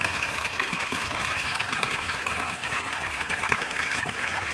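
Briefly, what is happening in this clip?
Water gushing steadily out of a PVC pipe outlet and splashing into a pond.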